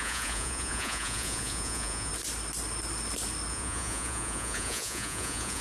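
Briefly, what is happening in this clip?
Outdoor ambience: a steady hiss with a thin high steady tone, broken by a handful of short sharp clicks.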